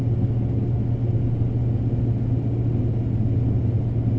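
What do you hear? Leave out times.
Combine harvester running steadily while shelling corn, heard from inside the cab as an even low drone.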